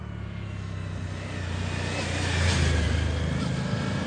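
Motorcycle engine running at a steady note as the bike rides past the camera, growing louder to a peak between two and a half and three seconds in, then easing a little, with a rush of tyre and wind noise at the closest point.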